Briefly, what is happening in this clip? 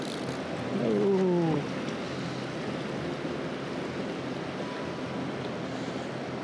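Steady rush of a rocky mountain stream running over riffles.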